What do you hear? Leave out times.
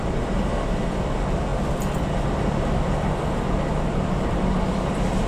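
Steady drone of a bus's engine and tyres heard from inside the cabin while cruising at highway speed.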